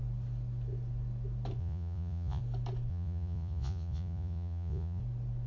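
Computer keyboard being typed on: a handful of sparse keystrokes, some in quick pairs, over a steady low hum.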